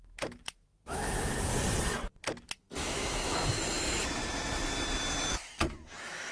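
Dyson cordless stick vacuum's motor running with a steady high whine, in short stretches that cut off abruptly, with a few sharp clicks between them.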